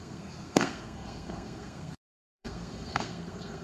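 Beach tennis paddle striking the ball: one loud, sharp smash about a second in, then, after a short break in the sound, a lighter crack of another hit about three seconds in.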